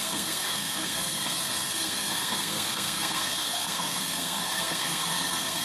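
Band sawmill running with a steady hiss that holds level throughout, a few faint steady tones beneath it.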